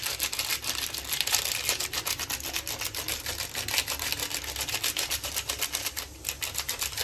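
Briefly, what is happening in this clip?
A plastic spice packet is shaken and tapped over a pot of cooked rice, making a steady run of fast crinkles and small clicks.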